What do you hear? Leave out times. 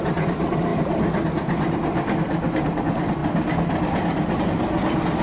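Baldwin 4-6-2 Pacific steam locomotive at work hauling a train of coaches, its exhaust beat and the running of the train on the rails growing a little louder as it passes.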